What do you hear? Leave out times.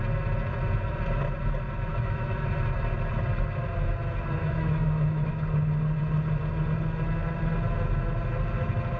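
Honda Pioneer 700-4 side-by-side's single-cylinder engine running steadily while the vehicle drives along a gravel trail. Its pitch dips and rises slightly a few times.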